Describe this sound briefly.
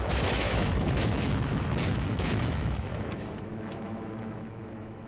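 Battle sounds of artillery explosions and gunfire.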